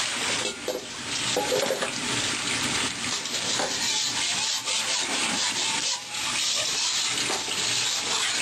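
A dark pan being scrubbed by hand in the kitchen sink: a run of quick, irregular scrubbing strokes.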